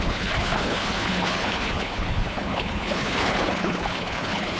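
Small Baltic Sea waves washing onto a sand spit, with swells about halfway through and again near the end. Wind buffets the microphone throughout.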